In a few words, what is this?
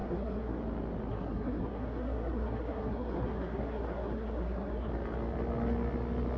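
drone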